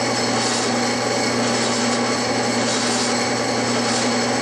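Clausing metal lathe running steadily with the spindle turning and no cut being taken. It gives an even mechanical hum with a steady whine, and a high hiss that swells briefly now and then.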